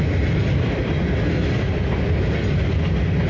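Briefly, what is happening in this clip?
Freight train cars rolling past on steel rail: a steady low rumble of wheels on track with some clicking and clatter.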